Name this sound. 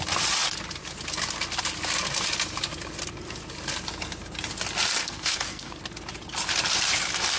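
wrapper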